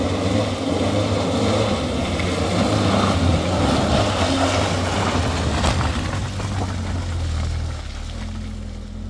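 Peugeot 405 sedan's engine running at raised revs as the car drives slowly through mud, a steady low drone with a broad rushing noise over it that eases off near the end.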